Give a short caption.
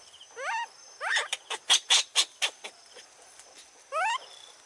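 Animal calls: many short rising squeaks, some in quick series, and fast clicking trills, over a steady high insect drone.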